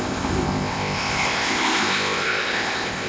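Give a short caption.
Diesel multiple unit train running along the platform.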